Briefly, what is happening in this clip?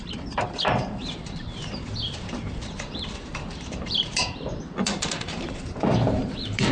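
Sheet-aluminum evaporator housing being worked apart by hand: irregular clanks, rattles and scrapes of metal as a switch box and its flexible metal conduit are pried and pulled loose. A bird chirps now and then in the background.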